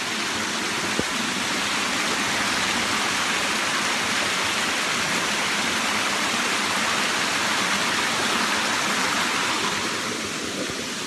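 Water running down a small rocky woodland stream with a little cascade: a steady rushing hiss that eases slightly about ten and a half seconds in, then holds steady. A single faint tap about one and a half seconds in.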